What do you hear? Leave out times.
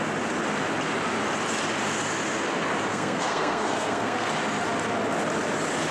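Steady loud noise of an ice hockey game in an indoor rink: skate blades scraping and hissing on the ice, over a constant low hum in the arena.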